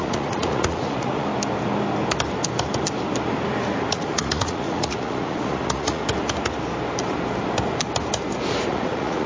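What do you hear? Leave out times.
Computer keyboard keys clicking in quick, irregular runs as a password is typed, over steady background noise.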